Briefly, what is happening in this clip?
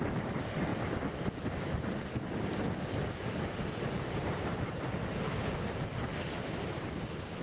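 North Sea surf breaking on a sand beach in a strong west-northwest wind, with wind buffeting the microphone. It runs as a steady, loud wash with no letup.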